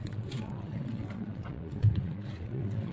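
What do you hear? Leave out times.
Rolling pin pressing and rolling biscuit dough flat under a plastic sheet.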